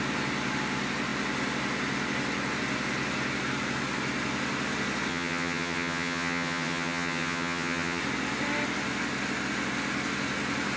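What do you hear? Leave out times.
Band sawmill machinery running steadily, idling with no cut under way.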